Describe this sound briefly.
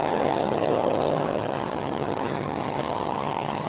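Jet engine noise of a landing Ryanair Boeing 737.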